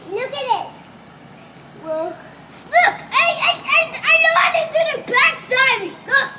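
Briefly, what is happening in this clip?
Young children calling out and squealing in high voices while splashing in pool water, with bursts of splashing between the calls.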